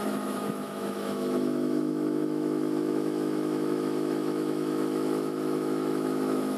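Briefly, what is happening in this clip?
Zontes G1 125's single-cylinder engine pulling the bike along at fairly steady revs.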